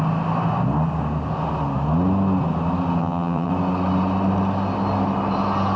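Inline four-cylinder car engine heard from inside the cabin, running steadily in slow traffic. The engine note dips and then climbs back up about two seconds in, then holds steady, over road and tyre noise.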